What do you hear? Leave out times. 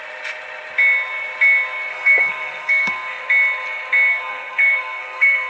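Sound-decoder locomotive bell of an HO-scale Proto 2000 GP38-2, played through the model's small speaker.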